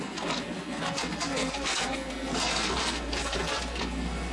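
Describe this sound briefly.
Kubota KX121-3 mini excavator's diesel engine running, with irregular knocks and scrapes of stones being handled by the bucket and thumb.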